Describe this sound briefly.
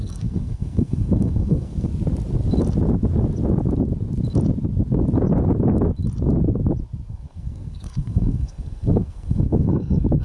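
Wind buffeting the microphone in loud, uneven gusts, a heavy low rumble that drops away briefly a few times.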